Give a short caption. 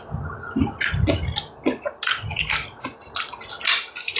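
Close-up eating sounds, with irregular sharp clicks and soft smacks of chewing.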